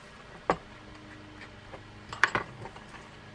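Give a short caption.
Small metal fishing-reel parts clicking and clinking as they are handled and fitted onto a Penn Squall II reel's star drag side. There are a few sharp clicks.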